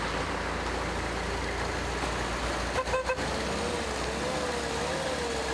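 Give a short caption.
Road traffic noise of cars driving past on a wet road.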